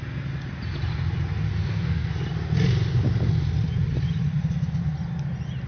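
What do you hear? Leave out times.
Car engine running with a steady low rumble.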